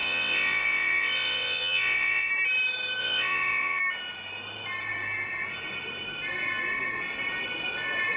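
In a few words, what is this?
siren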